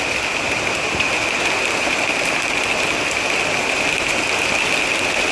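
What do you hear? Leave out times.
Steady rain falling outside a window: an even hiss with many small drops ticking throughout.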